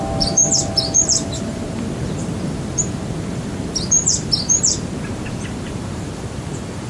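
A small bird chirping in quick, very high-pitched bursts: a flurry of chirps about half a second in, a single chirp, then another flurry, over faint outdoor background noise.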